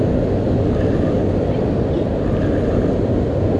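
Steady rush of whitewater churning over rocks below a dam.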